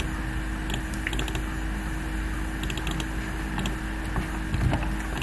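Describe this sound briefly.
Scattered clicks of a computer keyboard and mouse, a few at a time, over a steady low electrical hum.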